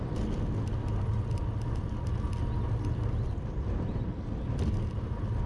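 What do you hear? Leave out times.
Steady wind and road rumble recorded from a moving bicycle.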